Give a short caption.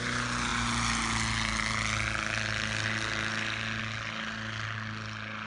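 Propeller-driven biplane passing low overhead: a Volkswagen-based engine bored and stroked to about 100 horsepower, turning an 84-inch Culver propeller through a reduction drive.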